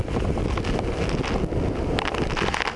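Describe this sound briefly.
Wind-driven spray at the base of the American Falls buffeting the microphone, over the steady rush of the falling water, with many small ticks of droplets striking the camera.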